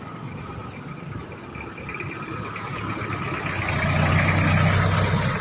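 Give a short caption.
Road traffic: vehicles passing one after another.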